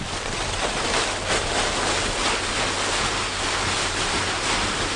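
Dry fallen leaves rustling and crunching as they are walked through: a steady rushing noise with faint scattered crackles.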